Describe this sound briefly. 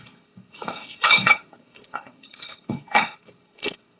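Objects clinking and knocking against a ceramic dinner plate as things are set down on it: a few separate sharp clinks with a short ring.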